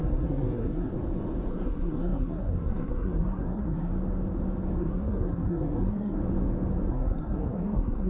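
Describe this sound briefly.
Steady road and engine noise heard inside a car cruising at freeway speed.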